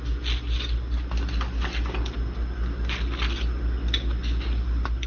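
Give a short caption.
Metal kitchen tongs clinking and scraping lightly on a wire strainer and plate as pieces of fried battered fish are moved, a few scattered clicks over a steady low rumble.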